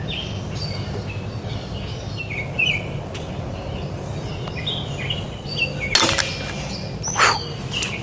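A one-piece 3D-printed PETG carbon-fibre bar, twisted in a vise, snaps with a single sharp crack about five and a half seconds in, followed by a fainter knock about a second later. Birds chirp throughout.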